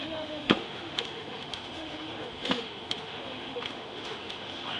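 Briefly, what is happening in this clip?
Irregular sharp slaps of arms and hands striking and blocking in a two-person kung fu sparring set.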